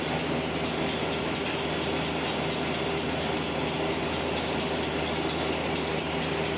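Napkin-making machine running steadily: continuous mechanical noise with a steady high-pitched whine over a lower hum.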